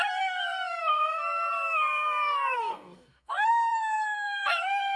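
Husky-type puppy howling: two long, high howls that sink slowly in pitch and drop away at the end. Each has a brief catch shortly after it starts. The first dies out about two and a half seconds in and the second begins about half a second later.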